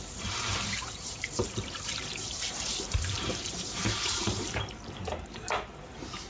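Kitchen tap running into a stainless-steel sink, rinsing hands and then a strainer of food scraps with the pull-out spray head. The water is shut off about four and a half seconds in, followed by a few light knocks.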